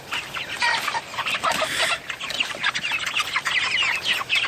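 A flock of young broiler chickens peeping and clucking, with many short calls overlapping and growing busier toward the end. The birds are calling as if ready to be fed.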